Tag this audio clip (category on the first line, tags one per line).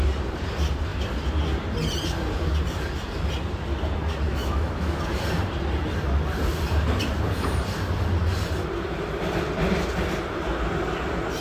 Soundscapes > Urban
ambience
transit
subway
toronto
ttc